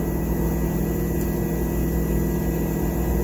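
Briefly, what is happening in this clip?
Steady machine hum with a faint hiss from a kitchen appliance running.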